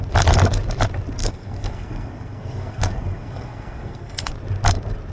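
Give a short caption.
A bicycle rolling along pavement, heard from a camera mounted on it: a steady low rumble of wind and tyres, with sharp rattles each time it goes over cracks and concrete slab joints.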